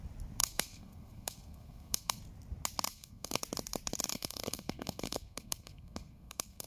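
Campfire crackling and popping as plant material thrown onto it burns: a scattered run of sharp snaps and pops, thickest around the middle, with a short hiss there.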